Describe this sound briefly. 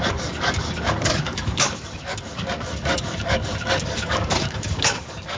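Large horizontal single-cylinder stationary gas engine running, its valve gear and moving parts clattering in a fast, steady rhythm, with a few louder clacks now and then.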